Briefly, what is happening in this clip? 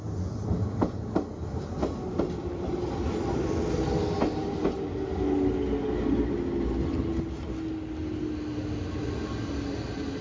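Enshu Railway 1000 series electric train pulling into the station.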